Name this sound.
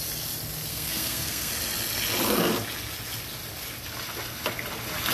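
garden hose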